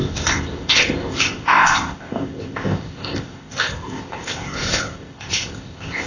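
Wet mouth sounds of chewing and lip smacks, with fingers squishing rice and curry on a plate: a run of short irregular clicks, and one sharper smack about one and a half seconds in.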